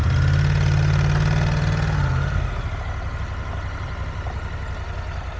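Honda NC750X's parallel-twin engine pulling away at low revs, louder for about two seconds, then dropping back to a steady low-speed run.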